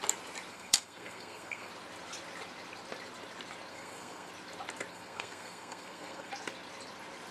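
Two sharp clicks of hand crimping pliers just under half a second and about half a second in, then scattered small clicks as insulated spade connectors are handled and pushed onto the terminals of a row of switches.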